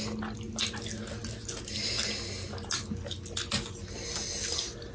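Wet mouth sounds of people chewing juicy pork momos (dumplings): scattered soft smacks and sharp little clicks.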